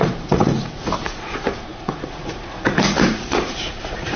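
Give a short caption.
Gloved hands opening a cardboard toy box and lifting out a plastic push-button game toy: scattered taps, clicks and scrapes.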